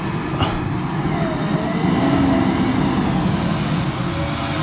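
Vehicle engine running steadily under load during an off-road recovery, as a stuck camper van is hauled up a steep dirt slope on a tow strap by a winch and a towing vehicle pulling together. A faint whine wavers slowly in pitch over the engine.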